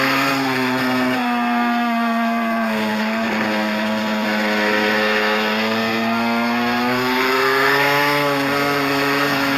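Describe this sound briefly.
Mini bike engine running hard at high revs, heard close up from on the bike, its pitch climbing and falling with the throttle through the laps.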